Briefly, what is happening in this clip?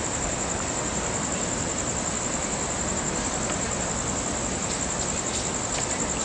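Continuous high-pitched trill of night insects over a steady low background rush.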